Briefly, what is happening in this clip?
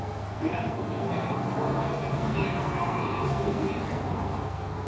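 Inside a New Flyer Xcelsior XD40 diesel city bus under way: the engine and drivetrain run with a steady low drone.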